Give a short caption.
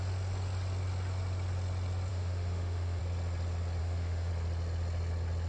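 Cat D6C crawler dozer's diesel engine running steadily as it works, a deep drone with a diesel clatter.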